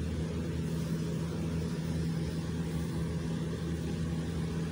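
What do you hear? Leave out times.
A steady, unchanging low hum with a faint hiss over it. This is the background noise of the recording, and nothing else is heard.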